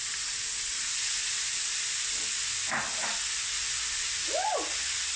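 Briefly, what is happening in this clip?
Beef mince sizzling in a hot frying pan on onion and chili, a steady hiss.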